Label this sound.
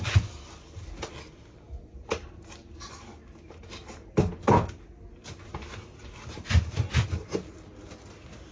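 drill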